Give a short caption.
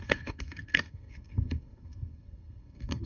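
Trading card being slid into a rigid clear plastic card holder and the case handled: light rustling and a string of sharp plastic clicks.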